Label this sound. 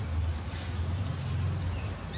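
monkey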